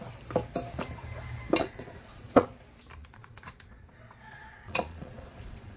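Stainless steel mixing bowl knocking and clinking as raw pork is handled and marinated in it, about six sharp knocks, the loudest about two and a half seconds in.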